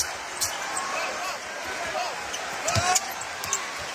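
A basketball being dribbled on a hardwood court, with short sneaker squeaks, over the steady noise of an arena crowd; the firmest bounce lands about three seconds in.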